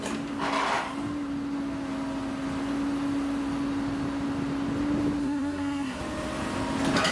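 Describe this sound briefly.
Komatsu PC130 crawler excavator's engine running steadily as the machine climbs onto a steel truck trailer.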